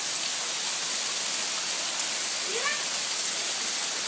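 Hard rain falling steadily, a dense even hiss of water hitting the ground and surfaces.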